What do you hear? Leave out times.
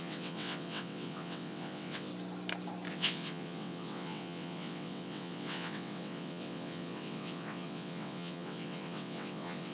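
Pages of a paper travel guide being handled and turned: soft rustles and small crackles of paper.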